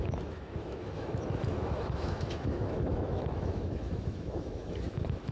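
Wind buffeting the microphone of a camera carried on a moving bicycle, a low rumble, with irregular clicks and rattles from the ride over the road.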